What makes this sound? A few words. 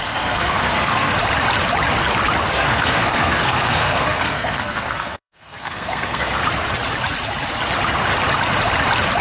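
running water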